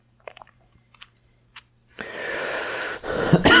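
A man clears his throat with a short cough near the end, after about a second of breathy noise. Before that, near silence with a few faint clicks.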